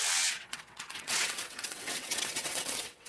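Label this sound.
plastic film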